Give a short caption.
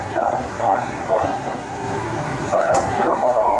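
Seoul Subway Line 2 electric train running at speed, its steady running noise heard from inside the car. Voices talking in the carriage run all through it.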